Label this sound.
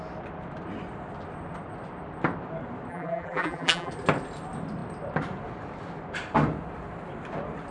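rifle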